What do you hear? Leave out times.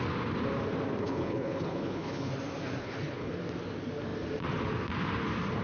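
Tennis ball bouncing on the sports hall floor.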